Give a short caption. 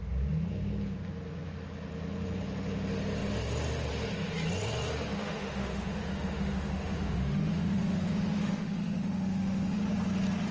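Jeep Wrangler YJ's engine revving up and down under load as it crawls over rocks and up a steep dirt slope, its pitch rising and falling again and again.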